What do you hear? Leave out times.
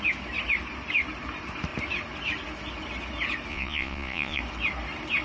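A large flock of young broiler chicks peeping without pause: many short, falling chirps overlapping one another.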